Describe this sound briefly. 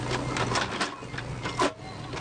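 JCB 3DX backhoe loader's diesel engine running steadily under load while its bucket pushes big stones, which knock and grind against each other in a string of sharp cracks.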